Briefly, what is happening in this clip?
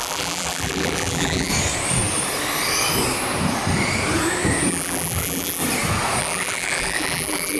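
Several radio-controlled off-road buggies racing, their motors whining up and down in pitch as they accelerate and brake, overlapping one another, over the rumble of tyres on the track.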